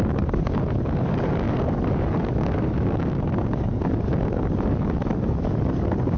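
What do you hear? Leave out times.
Strong wind buffeting the phone's microphone in a steady low rumble, over the wash of rough sea waves breaking on the shore.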